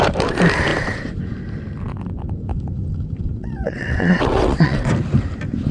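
An overhead fishing reel being cranked in three short bursts of whirring and rustling, each about a second long, as gloved hands work the rod and line close to the microphone, over a steady low rumble.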